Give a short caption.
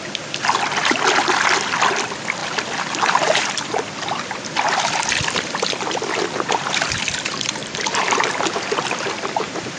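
Shallow stream running over stones, trickling and babbling.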